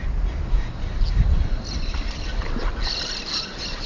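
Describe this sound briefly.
Wild birds calling in rapid runs of quickly repeated high notes over a steady low background rumble.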